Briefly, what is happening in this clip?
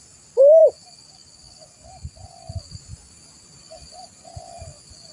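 Spotted dove (tekukur) cooing.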